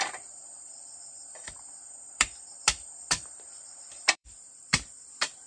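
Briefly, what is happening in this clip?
Steady high-pitched insect chorus, broken by sharp hammer blows: single knocks scattered throughout.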